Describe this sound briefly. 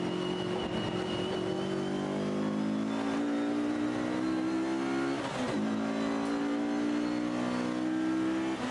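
Alfa Romeo racing car engine under hard acceleration.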